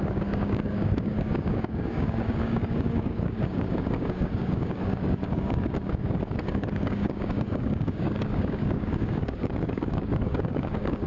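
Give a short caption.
Race car engine heard from inside the open cockpit, running hard under racing load.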